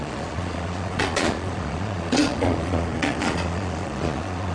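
A metal tart tin and pan-gripper clinking and knocking against the oven rack and tray as the tart is set into the oven: several sharp knocks, some in quick pairs, the loudest near the end, over a steady low hum.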